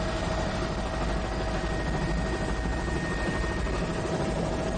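Helicopter in flight heard from inside the cabin: steady engine and rotor noise with a constant whine over it.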